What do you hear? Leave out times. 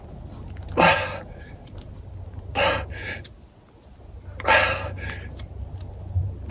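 A man breathing hard from exertion during double kettlebell overhead presses.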